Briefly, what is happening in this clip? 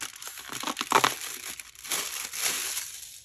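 Cardboard shipping box being opened by hand, its flaps rubbing and scraping, and inflated plastic air-pillow packing crinkling as it is handled and lifted out.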